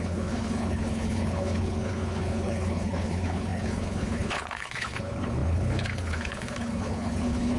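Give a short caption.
A car engine idling close by while a tyre rolls slowly over small objects on asphalt, crushing them with several sudden crunches and snaps.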